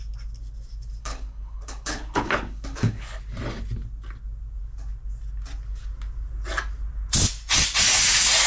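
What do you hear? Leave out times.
Handling noise from the opened Bosch GST 18V-LI cordless jigsaw: scattered clicks, taps and rustles of its plastic housing and internal parts being wiped and moved, over a steady low hum.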